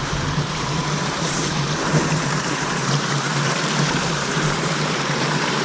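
A small moorland stream running and splashing steadily over rocks in a clough.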